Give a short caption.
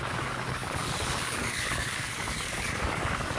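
Motorcycle running along a road at speed, with wind rushing and buffeting across the microphone.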